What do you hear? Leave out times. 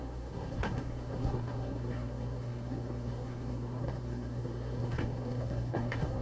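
Water splashing and trickling into a water-turtle tub from a hose or filter return, over a steady hum. A few sharp clicks come through.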